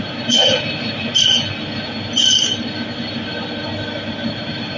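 Electric band saw running with a steady hum, its blade screeching three times in the first three seconds as it cuts through pieces of fish.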